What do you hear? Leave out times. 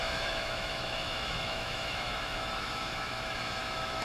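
A steady, constant whirring hum.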